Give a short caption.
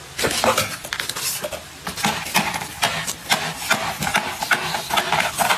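Boxed drink cartons being lifted out of a cardboard box and set down one after another on a cart shelf.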